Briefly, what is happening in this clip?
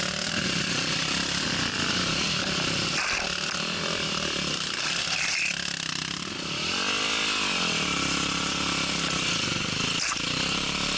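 Off-road motorcycle engine running under load, its pitch rising and falling over and over with the throttle.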